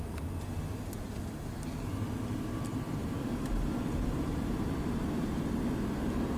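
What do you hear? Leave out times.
Westbound St. Lawrence & Atlantic freight train rolling by, a steady low rumble that slowly grows louder.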